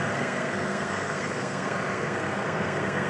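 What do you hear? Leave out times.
Portable electric pressure washer running steadily, its pump motor humming over the hiss of the water jet spraying into the fins of a split-AC outdoor condenser unit.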